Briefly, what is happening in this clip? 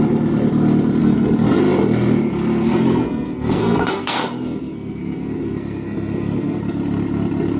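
Catless Dodge Caliber's four-cylinder engine running at low revs as the car reverses slowly into a garage, the exhaust note swelling and easing with the throttle, with a few sharp cracks along the way.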